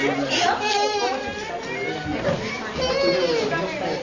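Several children's voices chattering over one another, high-pitched and indistinct, with no single clear speaker.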